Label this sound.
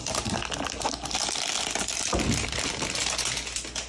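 plastic film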